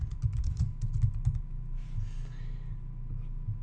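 Typing on a computer keyboard: a quick run of keystrokes for about a second and a half, then a few scattered clicks.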